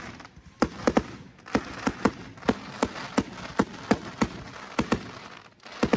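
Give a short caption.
Aerial firework shells bursting in quick, irregular succession.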